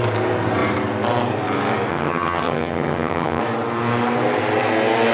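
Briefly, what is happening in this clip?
A pack of tuner-class race cars, small compact cars, running together on a short oval. Their engines overlap in a steady drone, with pitches rising and falling as cars come on and off the throttle.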